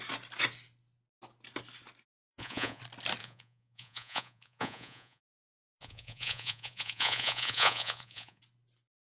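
Cardboard card box being torn open and its foil trading-card packs handled and ripped open, in a run of short tearing and crinkling bursts; the longest and loudest comes in the second half, as a pack wrapper is torn.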